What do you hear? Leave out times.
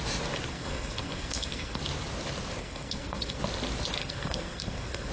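A poodle chewing a homemade air-fried tofu stick with carrot and spinach: quiet, irregular crunches and clicks of teeth on the treat.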